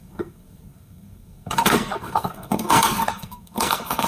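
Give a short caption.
Plastic makeup cases being handled and pressed eyeshadow scraped with a plastic stick: short scattered scrapes and clicks.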